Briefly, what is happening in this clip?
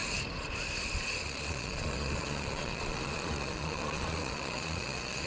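Wind buffeting the microphone, a steady low rumble, with a faint constant high whine over it.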